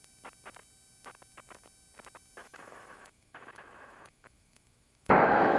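Aircraft radio being tuned, heard through a headset intercom over a faint steady electrical whine: a run of small knob clicks, then two short patches of radio static. About five seconds in, a loud burst of hiss lasts just over half a second and cuts off sharply.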